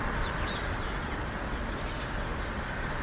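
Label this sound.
crow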